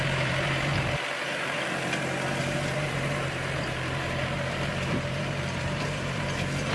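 Compact diesel tractor engine running steadily under load while pulling a disc harrow, with a shift in its low hum just under a second in.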